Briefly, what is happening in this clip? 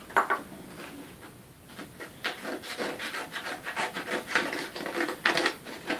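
Scissors cutting through stiff paper: a couple of single clicks.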